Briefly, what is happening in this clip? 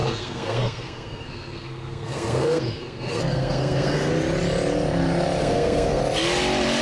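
Formula offroad buggy's engine revving hard on a steep dirt hill climb. The throttle is blipped up and down repeatedly.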